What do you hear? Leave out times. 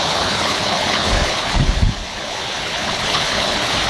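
Heavy downpour and strong wind through leafy trees: a steady rushing hiss of rain and tossing leaves.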